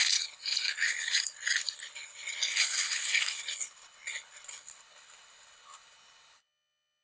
Foley Leaves dry crackle A-001
Dry leaves being crumbled up.
Leaves, Crackle, Break, Foley, Crumble